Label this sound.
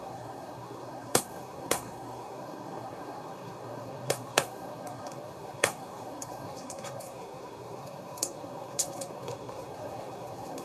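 hammer and chisel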